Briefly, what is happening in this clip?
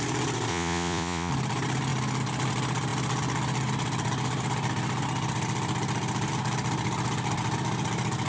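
Monster truck engine running at steady high revs.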